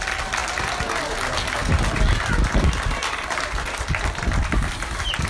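An outdoor crowd applauding, many hands clapping together with scattered voices, and a few low thuds about one and a half to two and a half seconds in.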